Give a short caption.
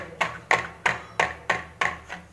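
Clear plastic chocolate mould full of melted chocolate and nuts, tapped against a stone countertop to level and settle the chocolate: a quick run of about eight sharp knocks.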